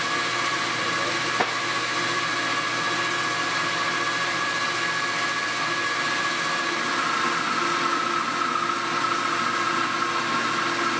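South Bend Heavy 13 metal lathe running under power with a steady gear whine, and a sharp click about one and a half seconds in. From about seven seconds in, the tool bites into a heavy 0.030-inch cut on the spinning shaft, adding a rougher, higher cutting whine.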